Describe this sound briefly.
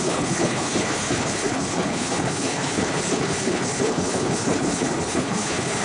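Onda 150 label die-cutting and printing machine running at speed: a steady, rapid, evenly repeating mechanical clatter with a hiss.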